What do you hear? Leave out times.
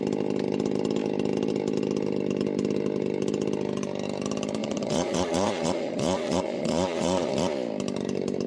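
Two-stroke chainsaw idling steadily.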